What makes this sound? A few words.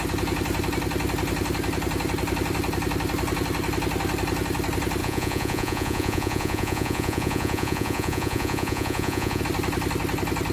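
boat engine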